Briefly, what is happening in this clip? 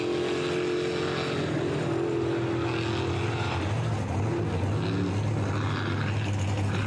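Lifted mud truck's engine revving hard at full throttle on a race run.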